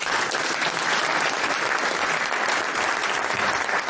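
Audience applause: dense clapping that starts suddenly and holds steady.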